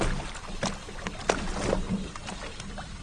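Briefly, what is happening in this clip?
Small waves lapping and slapping against the hull of a drifting center-console bay boat: irregular short knocks and splashes over a steady low rumble.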